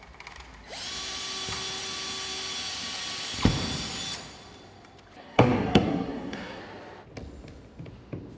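A small electric power tool's motor runs with a steady whine for about three seconds. Sharp knocks follow, one as the motor stops and two about two seconds later, each ringing on as it fades.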